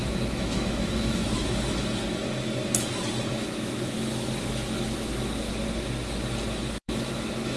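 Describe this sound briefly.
Steady low room hum, like a fan or air handler running.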